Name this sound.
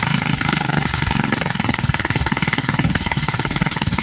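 scooter engine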